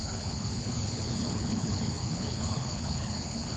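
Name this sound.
insects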